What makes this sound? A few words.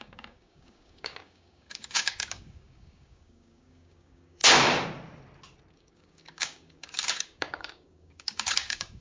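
rifle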